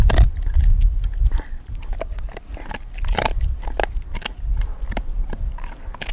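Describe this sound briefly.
Doberman gnawing on a raw frozen pig's foot: irregular crunches and wet clicks of teeth on bone and frozen meat.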